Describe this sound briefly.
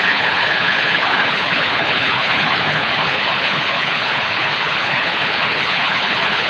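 Steady, loud hiss of background noise, with a few small clusters of light clicks and taps from small metal parts being handled.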